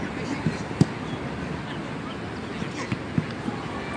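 Open-air sound of a football match: a steady background hiss with faint, distant shouting from players, and a single sharp thump about a second in, with a couple of smaller knocks near the end.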